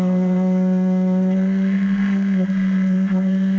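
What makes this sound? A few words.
motorcycle engine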